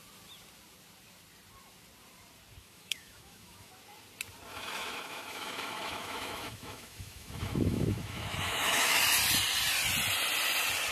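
Homemade solid-fuel rocket motor with a wide nozzle burning on a test stand: after two sharp clicks, a hissing rush of sparks starts about four and a half seconds in and grows louder toward the end. The large nozzle gives almost no thrust.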